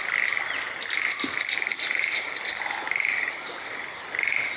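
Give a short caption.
Frogs calling in a steady, pulsing chorus, with birds chirping over it.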